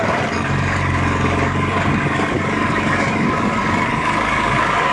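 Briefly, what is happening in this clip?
Small Honda GX four-stroke engine driving a boat's propeller shaft, running steadily under load.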